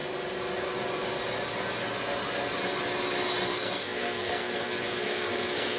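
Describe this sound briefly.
Large centre lathe turning down the outside of a steel hollow bar: the tool cutting steadily, a continuous rushing noise with a thin high whine over the machine's running.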